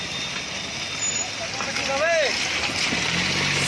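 A vehicle running on a rough road, with a steady noisy rumble and a low engine hum that grows toward the end. About two seconds in there is one short call that rises and falls in pitch.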